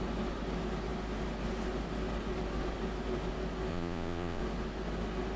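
Steady background room noise, a low hum under an even hiss, like a fan or air conditioner running; it cuts off abruptly near the end.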